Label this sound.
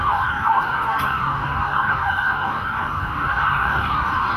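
siren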